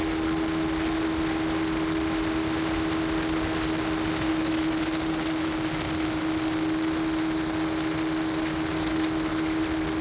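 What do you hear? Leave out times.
Jet ski engine running at a steady speed, a constant drone with no change in pitch, over a steady rushing noise.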